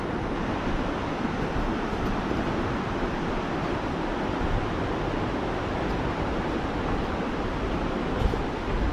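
Steady rush of flowing water, an even roar of a waterfall or mountain stream with no pitch to it.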